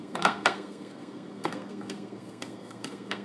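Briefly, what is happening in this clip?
Hands rubbing seasoning into a raw ribeye steak on a plastic plate: soft squelching of the meat with scattered light knocks and clicks of the plate.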